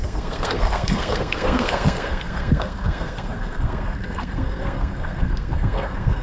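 Wind buffeting the microphone and small waves lapping against an aluminum boat hull, with a spinning reel being cranked through a lure retrieve.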